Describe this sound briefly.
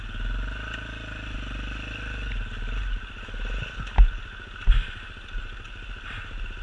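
Enduro motorcycle engine running as the bike is ridden over a rough dirt trail, its note swelling and easing with the throttle.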